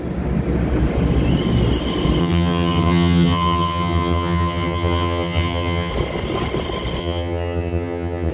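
Taiwan Railway EMU3000 electric multiple unit pulling out and passing close by, its cars running with a steady rumble. A steady high whine sits over it for several seconds, with a heavy thud about three seconds in.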